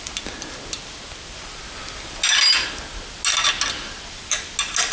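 Hand wrench on a steel bolt as the bolt is turned down to secure a nut lock on a tractor transmission case: a short rattle about midway, then a few sharp metallic clicks of the wrench against the bolt head.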